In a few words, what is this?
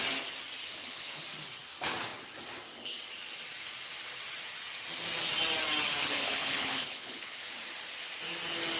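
angle grinder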